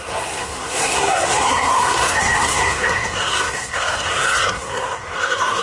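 Electric motor and gearing of radio-controlled scale crawler trucks whining, the pitch rising and falling with the throttle, with a sharp click shortly after the start.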